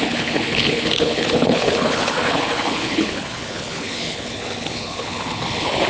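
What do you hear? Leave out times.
HO-scale model train running along the track, the carrying wagon's wheels rolling with occasional sharp clicks, over the background noise of a large hall.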